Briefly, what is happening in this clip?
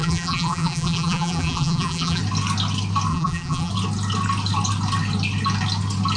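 Aquarium filter running: a steady low hum with water trickling and dripping.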